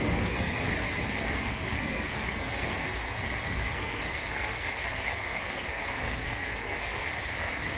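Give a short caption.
Heavy rain pouring steadily onto a flooded street, a dense, even hiss of rain and running water.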